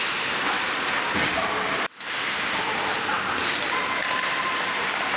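Ice hockey arena sound: a steady hiss of skates on the ice, with a few sharp knocks of sticks and puck. The sound breaks off for a moment about two seconds in.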